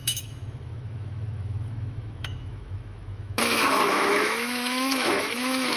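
Handheld stick (immersion) blender switched on about two-thirds of the way in, whirring loudly as it blends a thick yogurt and mayonnaise sauce in a plastic cup; its motor pitch dips and rises as the load changes. Before it starts, a few light clinks of glass over a low hum.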